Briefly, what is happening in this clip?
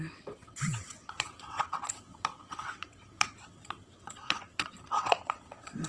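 Crunchy chewing of raw carrot: a string of short, crisp crunches and clicks, irregular and on and off throughout.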